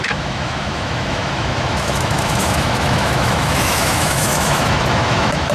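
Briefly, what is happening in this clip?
Dry rice being tipped from a plastic tub into the inner pot of a small 12-volt car rice cooker.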